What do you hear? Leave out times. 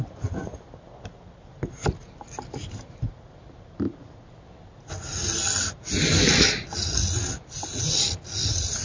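Spyderco PM2 Wharncliffe knife blade being stroked by hand across a wet sharpening stone, making a faint scraping rasp.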